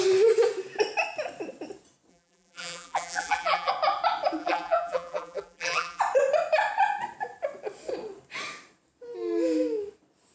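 Two children laughing hard, one with his mouth stuffed with marshmallows. The laughter comes in two long fits with a brief break about two and a half seconds in, and ends with a short wavering sound.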